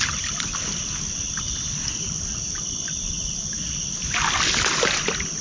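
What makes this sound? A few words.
water splashing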